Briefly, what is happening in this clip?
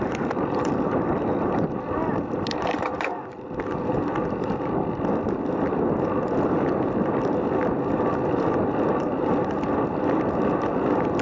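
Road bicycle riding fast, heard through a bike-mounted camera: steady wind and tyre-on-asphalt noise with frequent small clicks and rattles.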